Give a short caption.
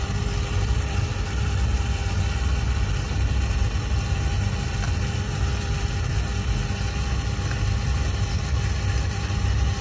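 A running engine or motor, a steady low rumble with a faint steady tone above it.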